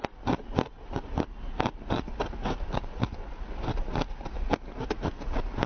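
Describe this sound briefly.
Close-up crunching and chewing of frozen ice chunks in the mouth: a dense run of sharp, crackly crunches.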